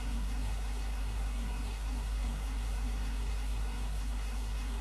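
Steady electrical mains hum: a low buzz with a stack of even, unchanging tones above it.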